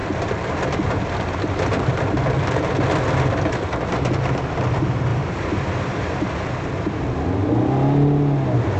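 Heavy rain drumming on a car's roof and windshield, heard from inside the cabin, with the car's engine running low and steady underneath as it creeps through flooded traffic. The patter of drops is thickest in the middle.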